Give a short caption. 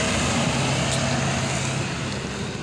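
A motor vehicle passing by.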